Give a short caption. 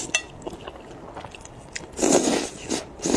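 Close-up slurping and chewing of saucy mixed noodles.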